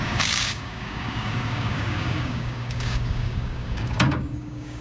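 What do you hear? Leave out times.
A steady low machine hum.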